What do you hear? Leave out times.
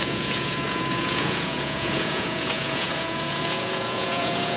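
Forestry mulcher running under load. Its cutting drum grinds and shreds wood and brush with a dense crackle over the steady drone of the engine and rotor, whose pitch wavers slightly.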